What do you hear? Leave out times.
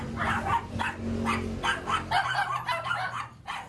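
Dogs barking and yipping in a rapid run of short, sharp barks.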